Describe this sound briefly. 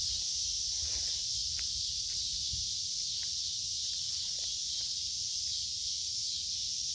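Steady, high-pitched chorus of insects, with soft footsteps and rustling through the undergrowth beneath it.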